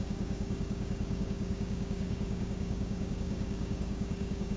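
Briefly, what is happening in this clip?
Steady mechanical whirring with a fast, even pulse that never changes, typical of a home-movie film projector running while the reel is transferred to video.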